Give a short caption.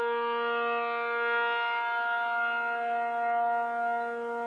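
American Signal RM-135 rotating outdoor warning siren (50 hp, 8/12 port ratio) heard from about a mile away, sounding the Alert signal.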